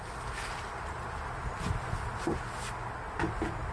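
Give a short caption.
Gloved hands knocking on the bottom of an upturned black plastic plant pot to loosen the soil inside.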